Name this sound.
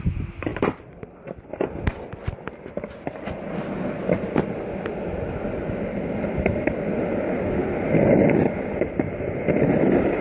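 skateboard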